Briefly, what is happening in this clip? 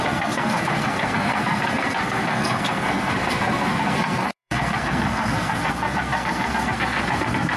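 Shantui DH17 crawler bulldozer's diesel engine working under load, with a fast, dense clatter from its steel tracks as it pushes soil.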